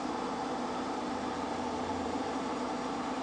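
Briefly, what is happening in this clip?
Romi M-27 CNC lathe with its spindle braked to a stop, a steady machine hum.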